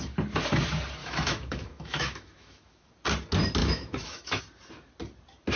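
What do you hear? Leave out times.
Hands, a cutting tool and a wooden rolling pin working a clay slab on a wooden board: a run of irregular knocks and thumps on the board and table, with scraping and rustling in between.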